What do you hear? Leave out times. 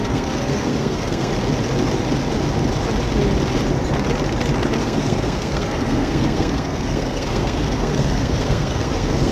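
Heavy rain drumming on a car's roof and windshield, heard from inside the cabin, with tyres hissing through standing water on the road: a steady, dense wash of noise.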